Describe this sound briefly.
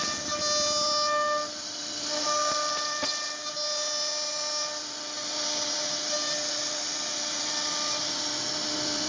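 CNC router spindle carving a relief pattern into wood: a high, steady whine over the hiss of cutting.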